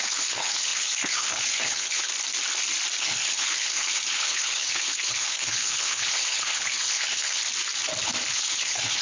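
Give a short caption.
Batter-coated chicken pieces deep-frying in hot oil in a pan, a steady sizzle and crackle of bubbling oil.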